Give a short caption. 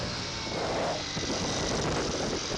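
Moped engine running while riding.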